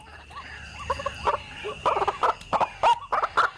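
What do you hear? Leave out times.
White-breasted waterhens (ruak-ruak) calling: a loud, rapid run of harsh repeated notes, the lure call used to draw the birds to a snare.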